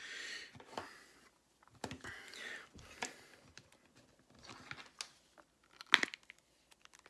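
An iPhone being pressed into a plastic phone case by hand: rubbing and scraping of plastic with several clicks, the sharpest about five and a half seconds in.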